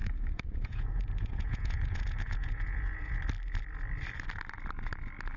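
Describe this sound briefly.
Wind buffeting a bicycle-mounted action camera's microphone, with the bicycle's tyres rolling on a dirt road.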